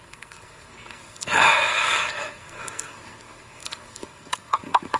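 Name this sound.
person gagging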